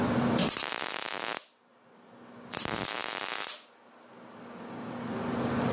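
MIG welder striking two short tack welds, each a crackling sizzle just under a second long, about a half and two and a half seconds in, joining expanded steel mesh to a steel tube brush guard.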